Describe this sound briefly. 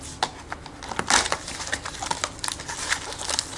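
A cardboard trading-card box being handled and torn open: faint rustling and crinkling.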